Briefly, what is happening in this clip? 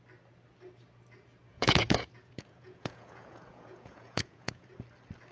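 Close-miked ASMR of fidget toys: soft whispering mixed with the taps, scrapes and crinkles of toys handled right at the microphone.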